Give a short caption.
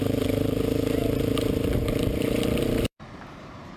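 Motorcycle engine running steadily at cruising speed under wind and rain noise, with scattered ticks of rain striking the camera.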